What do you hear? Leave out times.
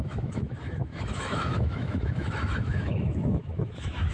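Wind buffeting the microphone on a moving motorcycle, gusting unevenly, over the low running noise of the bike and its tyres on the road.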